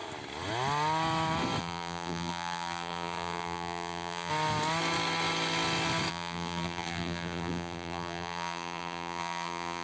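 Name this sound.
pole pruner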